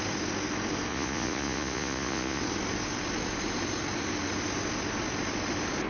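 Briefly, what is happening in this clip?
Airbrush compressor running steadily with a constant motor hum.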